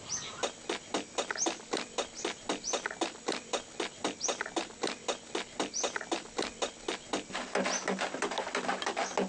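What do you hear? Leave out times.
Hand digging tools chopping into hard-packed clay earth.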